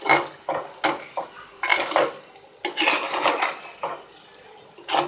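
A spoon stirring thick chicken masala in a clay pot, scraping and knocking against the pot in irregular strokes, easing off for a moment near the end before one more knock.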